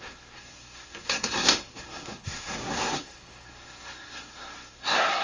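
Rustling and scraping as wooden kit parts are rummaged through and pulled out of a cardboard box, in three short bursts, the last and loudest about four and a half seconds in.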